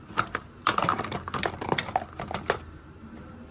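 A quick run of small clicks and taps, a dozen or so between about half a second and two and a half seconds in, from hands rummaging among plastic makeup items in a wire-mesh organizer basket close to the microphone.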